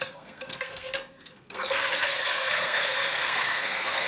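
Electric immersion blender with a whisk attachment switching on just under two seconds in and running steadily, whipping egg whites in a tall beaker. A few light clicks come before it starts.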